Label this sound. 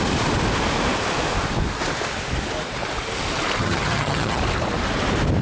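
ocean waves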